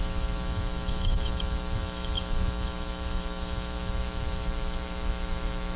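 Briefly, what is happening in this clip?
Steady electrical mains hum with a buzzy stack of tones in the nest camera's audio, over a low uneven rumble.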